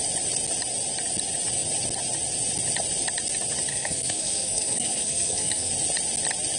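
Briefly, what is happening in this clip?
Steady hiss of rain falling on the nest tree, with scattered faint ticks of drops.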